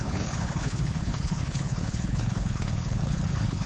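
Yamaha R15 V3 single-cylinder engine running steadily at low revs with a rapid pulsing beat, as the bike rolls slowly and slows to a stop.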